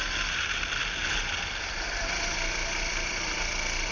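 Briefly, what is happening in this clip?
Go-kart engine heard on board while lapping.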